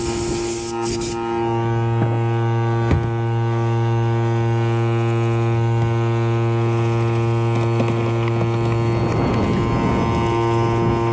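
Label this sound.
electric motor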